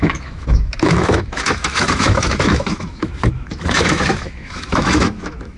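Loose plastic car parts and trim being handled and shifted around in a car trunk: irregular knocks, rattles and scrapes.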